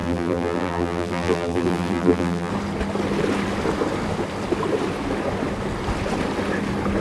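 Water splashing and lapping in the river shallows as a dog swims, with wind on the microphone.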